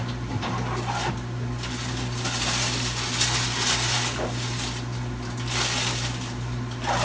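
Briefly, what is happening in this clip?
Food sizzling in a lidded pan over a lit gas burner.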